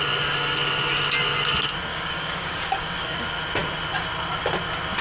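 Live eels and water sliding and squishing in a metal pot, faint, with drips and a few sharp small clicks over a steady low hum.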